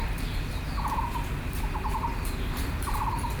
碧湖公園, Taipei City - Frogs sound
Frogs sound
Binaural recordings
Sony PCM D100+ Soundman OKM II